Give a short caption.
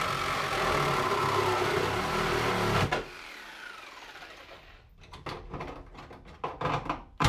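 Reciprocating saw cutting through the car's steel front-end sheet metal.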